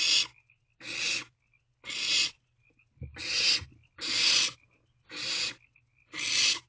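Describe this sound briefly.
Barn owlets giving their hissing, rasping begging calls.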